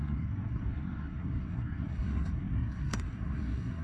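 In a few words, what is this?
background rumble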